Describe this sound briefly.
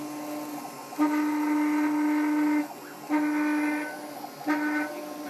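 New Hermes Vanguard 4000 engraving machine running a job, its diamond drag bit spinning as it engraves anodized aluminium. A steady hum runs under a pitched whine that starts and stops in short spurts as the head moves.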